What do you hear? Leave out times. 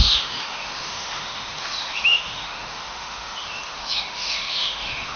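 Woodland birds singing and calling, with many short chirps and trills overlapping.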